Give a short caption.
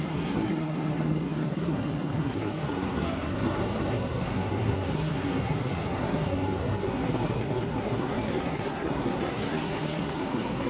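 Diesel engine of a Volvo pneumatic-tyred road roller running steadily at a constant speed.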